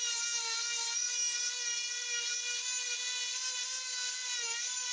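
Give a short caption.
Handheld Dremel rotary tool running at high speed with a steady whine, its pitch dipping and recovering again and again as the bit is pressed into the wood and eased off.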